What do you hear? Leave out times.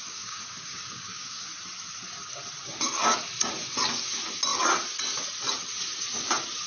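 Shredded vegetables sizzling as they are stir-fried in a steel kadai, with a slotted steel spatula scraping and knocking against the pan as it tosses them.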